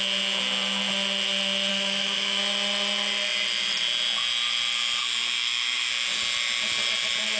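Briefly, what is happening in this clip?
Dremel rotary tool spinning at high speed with a steady high whine as the bit engraves into a wooden board, driven by a homemade CNC mill.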